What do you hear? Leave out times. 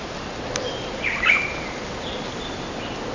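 Forest birds calling.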